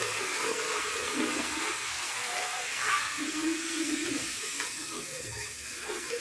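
Spinach puri deep-frying in hot oil in a kadai: a steady sizzle and bubbling that eases off a little near the end.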